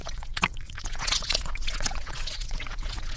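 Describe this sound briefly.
Toy slime squished and kneaded by hand close to the microphone.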